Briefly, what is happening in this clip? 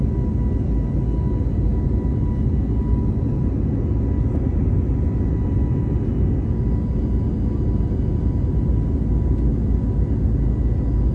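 Jet airliner cabin noise in flight: the engines and rushing air make a steady roar with a faint whine held on one pitch.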